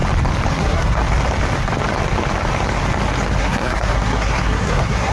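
Steady rain falling on flooded paddy water: a dense, even patter of drops.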